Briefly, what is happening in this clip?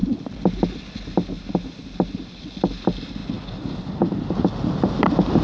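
Alpine skis running over groomed snow at speed.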